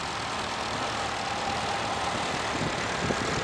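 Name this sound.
tractor engine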